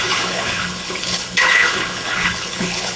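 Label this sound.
cooking pot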